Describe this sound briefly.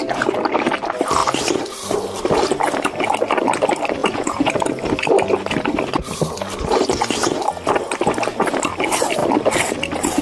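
Close-miked ASMR eating sounds: wet chewing and crunching of ice cream bars, a rapid run of mouth clicks and smacks.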